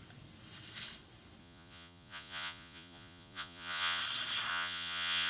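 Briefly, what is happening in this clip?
Air escaping from a motorcycle tire's valve stem as the valve core is unscrewed. First come short spurts of hiss.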